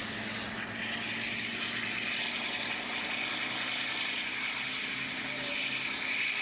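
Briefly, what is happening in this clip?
Class 52 'Western' diesel-hydraulic locomotive's twin Maybach engines working hard at the head of the train, a loud, steady drone heard from an open carriage window along with wheel-and-rail noise and wind.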